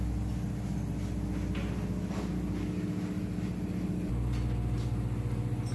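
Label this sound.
spray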